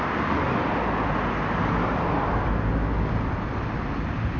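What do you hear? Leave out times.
City street traffic with a diesel city bus, a Caio Mondego II on a Scania chassis, running close by and pulling up. Its engine note rises and falls several times as it moves off and slows.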